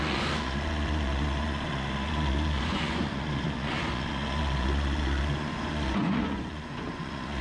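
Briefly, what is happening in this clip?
Volvo ECR88D compact excavator's D2.6H diesel engine running while the machine is worked, its note shifting with load. Several sharp knocks come through.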